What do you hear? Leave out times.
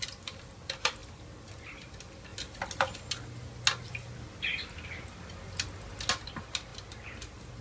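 Water dripping and splashing in a small electric pet water fountain as a green-cheeked conure dips into it, heard as many sharp irregular clicks and a few short splashes over the pump's steady low hum.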